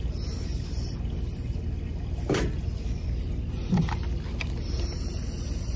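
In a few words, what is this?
wind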